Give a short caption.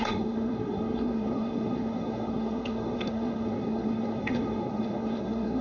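Metal hand-mixer beaters handled at a glass mixing bowl.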